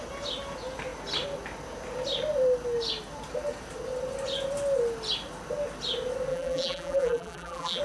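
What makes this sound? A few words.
bird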